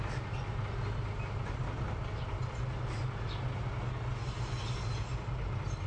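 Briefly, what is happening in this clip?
Small crawler bulldozer's diesel engine running steadily as it pushes dirt, with its steel tracks clanking now and then.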